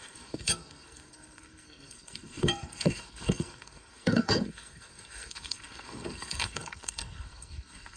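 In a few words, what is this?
clinking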